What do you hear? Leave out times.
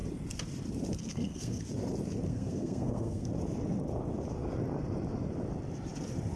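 Wind rushing over the microphone of a camera carried on a moving bicycle, with the rumble of the tyres on asphalt.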